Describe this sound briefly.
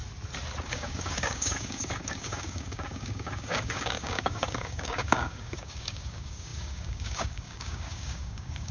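Suncast plastic hose reel turning as a 100-foot garden hose is pulled off it and dragged out across grass, an irregular rustling crackle.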